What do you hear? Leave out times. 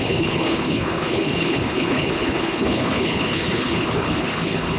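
Pressure washer running steadily with a constant hum, its water jet spraying onto a dog's coat and the concrete floor with a steady hiss.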